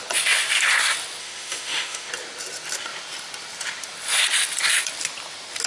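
Pliers gripping and working a spring band clamp on a rubber coolant hose, loosening it so the hose can come off the idle air control valve. Small metal clicks and scrapes, with a longer scraping burst a little past the middle and a sharp click near the end.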